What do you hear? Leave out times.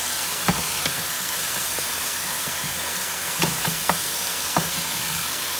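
Beef ribs sizzling in a little oil in a stainless-steel stockpot, a steady hiss, as a wooden spatula stirs them.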